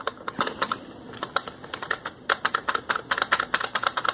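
Typing on a computer keyboard, keys clicking quickly. A short run comes about half a second in, then after a brief pause a longer burst of rapid keystrokes starts about two seconds in.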